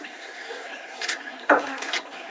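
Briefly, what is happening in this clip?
Steel trowel scooping wet cement mortar out of a plastic bucket and spreading it onto a cement form: a handful of short, sharp scrapes and taps.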